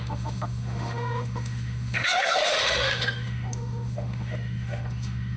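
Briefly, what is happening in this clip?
A flock of laying hens foraging.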